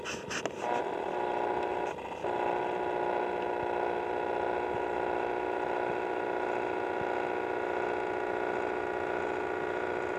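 A machine's engine or motor running with a steady, even hum. It starts about half a second in after a few brief noisy rustles, and dips out for a moment about two seconds in.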